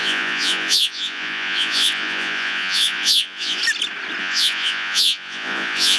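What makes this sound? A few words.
osprey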